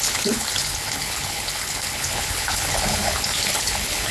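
Green plantain pieces frying in shallow oil in a cast-iron pot: a steady sizzle with scattered small pops and crackles. This is the first fry, before the pieces are pressed flat and fried again.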